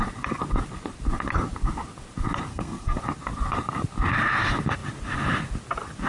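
Close handling noises as fishing gear and a plastic tackle box are moved: irregular light clicks and knocks, with a rustle about four seconds in.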